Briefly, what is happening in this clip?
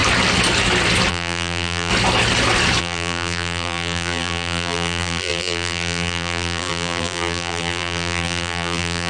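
Battered octopus pieces frying in a deep fryer of hot oil: a steady sizzling hiss of bubbling oil.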